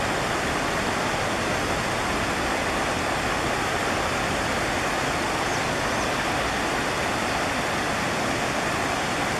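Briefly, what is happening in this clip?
Shallow river rapids rushing over stones: a steady, even hiss of running water that does not change.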